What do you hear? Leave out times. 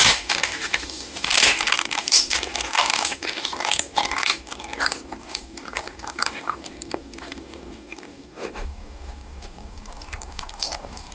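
Close-miked eating sounds: soft biting and chewing of a cream-filled taiyaki fish cake.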